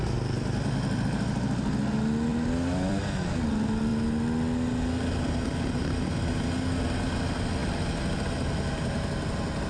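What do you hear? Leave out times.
KTM EXC 250 enduro motorcycle engine running while being ridden.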